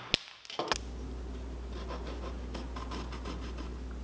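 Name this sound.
hand saw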